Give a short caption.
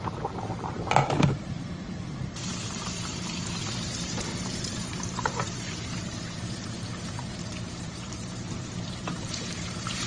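Tilapia fillets frying in a pan of hot oil.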